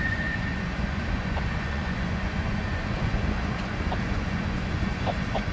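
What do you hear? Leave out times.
Freight train of covered hopper cars rolling past steadily.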